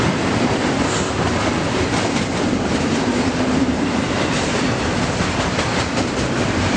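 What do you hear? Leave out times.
Double-stack intermodal container freight train rolling past close by: a steady, loud rolling noise of steel wheels on rail, with the faint clatter of the cars going by.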